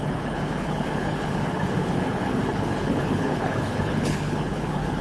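Class 319 electric multiple unit standing at the platform with its onboard equipment running: a steady electrical hum made of a low tone and a few higher ones. A single sharp click about four seconds in.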